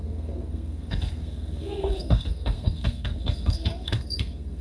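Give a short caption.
Cat chattering at birds: quick runs of sharp clicks in bursts.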